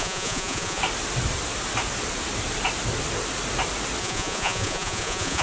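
Clock ticking softly and evenly, a tick a little under once a second, with a few faint low thuds underneath.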